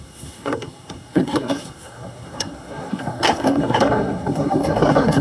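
Clicks and knocks of a Victrola IX tonearm with a Pathé adaptor being handled and lowered onto a spinning Pathé disc, then steady surface noise from the stylus in the lead-in groove, growing from about three and a half seconds in.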